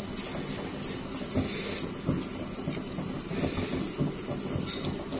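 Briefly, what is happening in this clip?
Crickets chirping in a steady high-pitched trill, with faint soft handling sounds of hands rolling sticky dough into balls.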